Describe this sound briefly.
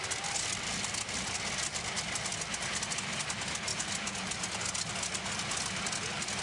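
Modified pulling tractor's big exposed engines idling steadily, loud and even, with no revving.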